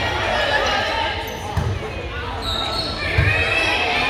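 Spectators' voices echoing in a school gymnasium during a volleyball rally, with three dull thumps spaced under two seconds apart and a short high tone a little before the end.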